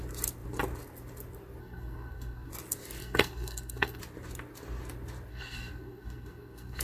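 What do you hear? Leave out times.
Gold-tone chainmail jump rings of a flower bracelet clinking faintly as fingers shift and straighten it on a marble tabletop, with a few sharp clicks. The jump rings move around a lot and are hard to lay flat.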